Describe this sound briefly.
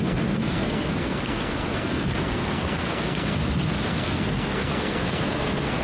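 Steady rain falling on a house roof.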